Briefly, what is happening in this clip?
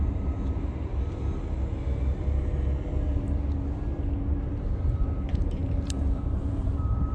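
Steady low rumble of heavy vehicle engines with faint, intermittent beeps of a reversing alarm, as from machinery at a construction site, and a few light clicks.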